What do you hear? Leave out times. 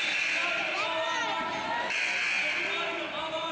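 Basketball game in a large echoing gym.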